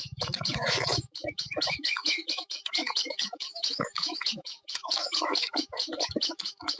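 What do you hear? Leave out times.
Close-miked chewing and lip-smacking as a person eats rice and soft boiled vegetables by hand: a rapid, irregular run of wet clicks and smacks.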